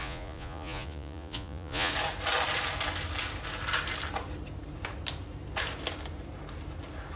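Round cardboard fortune cards being shuffled and laid on a table: soft swishes of cards sliding, with light taps and clicks as they are handled and set down.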